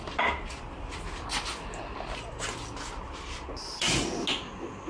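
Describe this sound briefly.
Kitchen handling noises: a scatter of separate clinks and knocks of dishes and utensils.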